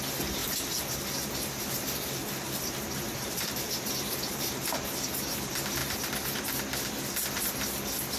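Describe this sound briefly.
Whitetail fawns suckling from a row of bottles on a feeding rack: a steady run of small sucking and smacking clicks, over a faint steady low hum.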